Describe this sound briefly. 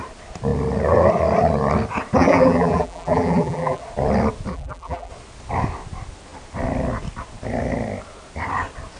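Two dogs play-fighting, a lurcher and a German shorthaired pointer puppy, growling.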